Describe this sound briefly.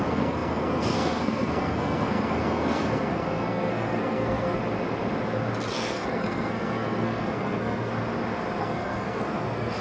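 Brush-type automatic car wash running around a vehicle: a dense, steady wash of water spray and cloth brushes over the body on top of a machinery hum.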